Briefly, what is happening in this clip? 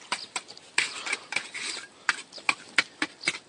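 Something being washed by hand.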